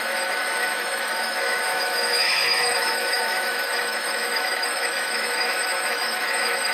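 Rockwell/Delta grinder running, its abrasive wheel grinding the helical flute of an end mill: a steady motor whine with several held tones over an even grinding hiss, a little louder about two seconds in.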